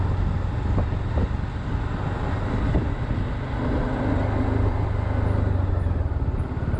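Bajaj Dominar 400's single-cylinder engine running under way at low road speed, heard from the rider's seat with wind and road noise, easing off a little near the end as the bike slows.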